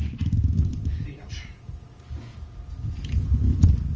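Handling noise from a handheld camera being carried and moved about: an irregular low rumble with soft thuds on the microphone, loudest near the end.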